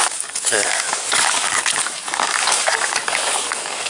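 Handling noise from a camera being moved about: irregular small clicks and crinkling rustles. A faint short falling voice sound, like a groan, comes under a second in.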